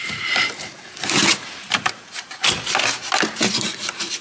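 Irregular clicks, knocks and scraping as a Saab 9-5's plastic brake booster vacuum pipe is worked by hand into place around the booster, with a brief squeak near the start.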